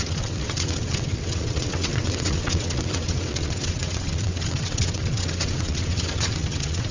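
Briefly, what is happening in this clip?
Wood fire burning steadily: a constant low rumble of flames under dense, continual crackling and spitting of burning logs.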